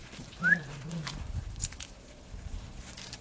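English Cocker Spaniel puppies at play: a short rising yelp about half a second in, among scattered light clicks and scuffs of paws on cobblestones.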